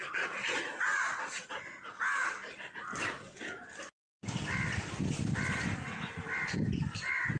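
Crows cawing again and again in short, harsh calls, with the sound cutting out briefly about halfway through.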